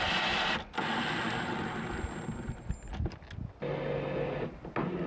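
Cordless drill-driver driving screws into a wooden window frame, running in two bursts: a long one of about a second and a half at the start, then a shorter one about three and a half seconds in, followed by a sharp click.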